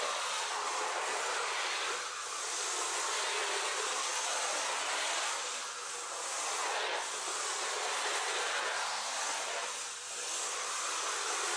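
Brushed electric motor and gears of a mini Atomic DRZ3 MP RC drift car whirring as it is driven, swelling and easing with the throttle every second or two, its tyres sliding on a laminate floor.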